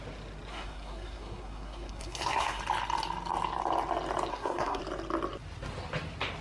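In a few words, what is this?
pouring liquid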